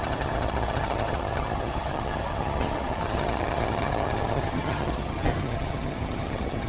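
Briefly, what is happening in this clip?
Steady hiss and rumble of a pot of water heating toward the boil on an electric coil burner, with a few low handling knocks.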